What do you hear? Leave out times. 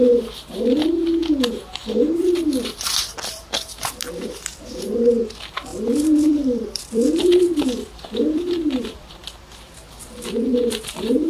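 Rock pigeon cooing in three bouts, each a run of five or six low notes that rise and fall.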